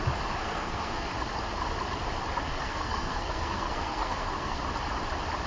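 Running water from a stream: a faint, steady rush.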